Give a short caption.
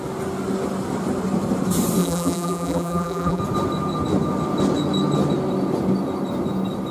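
Alstom Comeng electric suburban train approaching and pulling into the platform, growing steadily louder over a low steady hum.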